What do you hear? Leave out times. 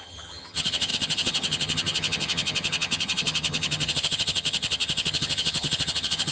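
Recorded small songbird trilling.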